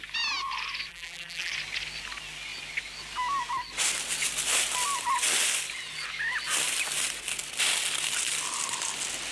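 Birds calling with short chirps. From about three and a half seconds in, footsteps crunch irregularly through dry leaf litter.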